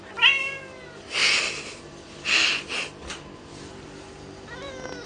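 Lynx point Siamese cat giving a short meow that falls in pitch about half a second in, then a quieter meow near the end. In between are a few soft rustling noises and a click as a hand pats and rubs its fur.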